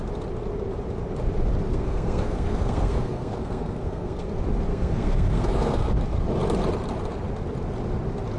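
Wind blowing steadily, swelling in a gust about five and a half seconds in.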